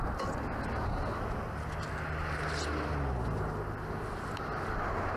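Road traffic passing: a motor vehicle's engine hum over steady road noise, with a few light clicks.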